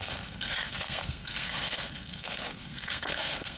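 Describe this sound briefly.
Dried, fried red chillies crackling and crunching as fingers crush and rub them with salt against a plate, in irregular dry crinkles.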